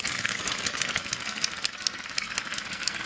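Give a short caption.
Home-built inline twin four-stroke model engine, its valves mounted below the cylinders, running steadily as a fast, even run of sharp beats.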